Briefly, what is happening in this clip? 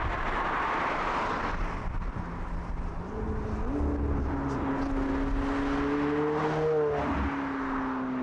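McLaren 600LT's twin-turbo 3.8-litre V8 running with repeated throttle blips, its note rising and falling.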